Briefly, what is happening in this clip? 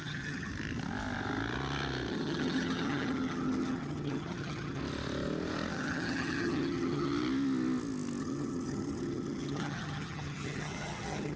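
Dirt bike engine heard from on board, revving up and down over and over as the throttle is opened and closed around a motocross track.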